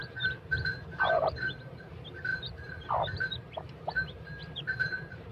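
Newly hatched chicks peeping in the nest around a broody hen: short repeated chirps about three a second, with higher brief peeps. Two longer falling calls come about a second in and again about three seconds in.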